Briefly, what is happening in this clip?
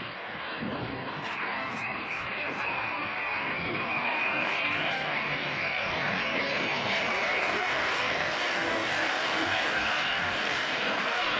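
Boeing 747-400 airliner landing.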